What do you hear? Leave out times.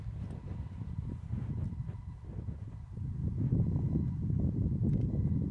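Wind buffeting the microphone.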